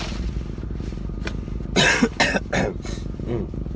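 A man coughs in a few short bursts about two seconds in, over a low steady rumble.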